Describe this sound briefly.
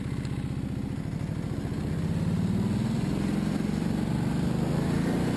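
Ducati Multistrada's L-twin engine ticking over.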